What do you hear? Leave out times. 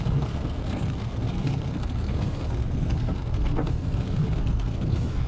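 Car cabin noise while driving on a wet road in rain: tyre hiss, engine rumble and windshield wipers sweeping.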